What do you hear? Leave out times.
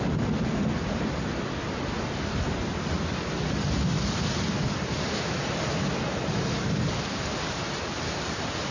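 Steady rain falling, with thunder rumbling.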